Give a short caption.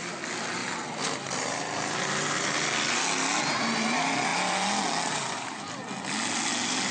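Demolition derby car engines revving up and falling back again and again over a steady din of crowd noise.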